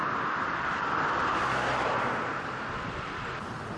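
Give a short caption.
Outdoor street ambience of steady road traffic.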